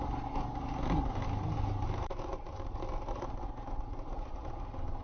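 Royal Enfield Himalayan's 411 cc single-cylinder engine running steadily while the motorcycle is ridden along a rough mountain road, its low note easing slightly about two seconds in.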